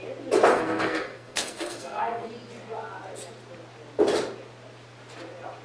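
Handling noise close to a body-worn camera's microphone: three short scraping, rustling bursts, the last about four seconds in, over a steady low electrical hum, with faint muffled voices between them.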